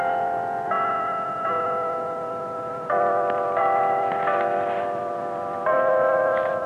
Old Main Lawn, Fayetteville, AR, USA - Alma Mater Bells, University of Arkansas Campus
Recording of the daily Alma Mater bells that sound from Old Main on the University of Arkansas campus. Recorded with an Olympus microcassette recorder.
25 October, 17:00